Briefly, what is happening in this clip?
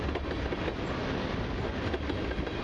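Freight cars of a long mixed train, tank cars and boxcars, rolling past close by: a steady rumble and clatter of steel wheels on the rails.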